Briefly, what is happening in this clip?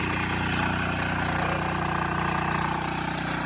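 Husqvarna TF 544 power weeder's single-cylinder air-cooled diesel engine running steadily as the weeder tills soil.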